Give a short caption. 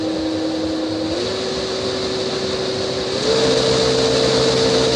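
A 250 W electric-scooter motor spinning a set of test rotor blades, its electric whine stepping up in pitch several times as the speed is raised, with a growing rush of noise from the spinning blades.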